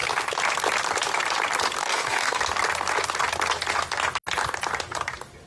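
Small crowd applauding, with dense clapping that thins out and dies away about four and a half to five and a half seconds in.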